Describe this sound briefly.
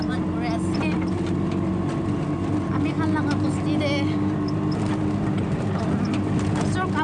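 Motor vehicle engine running at a steady, unchanging pitch, heard from inside the open-sided vehicle as it drives along.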